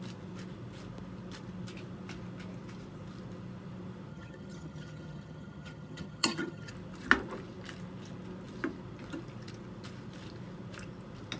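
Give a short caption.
Metal spoon clinking now and then against a frying pan while stirring wet Chinese cabbage and komatsuna, about ten sharp clinks spread out, with soft wet stirring between them. A steady low hum runs underneath.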